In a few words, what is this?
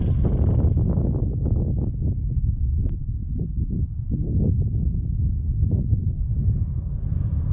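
motorcycle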